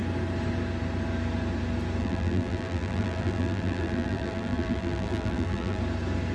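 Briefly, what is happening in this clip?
An engine idling steadily with a low, even hum.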